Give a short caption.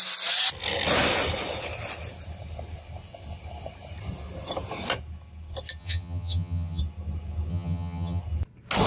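Power grinders working a 52100 bearing-steel knife blade.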